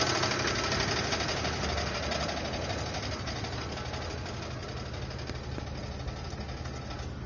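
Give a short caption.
Chevrolet 3800 Series II V6 idling with a fast, steady knocking that the owner places on the passenger side toward the back of the engine.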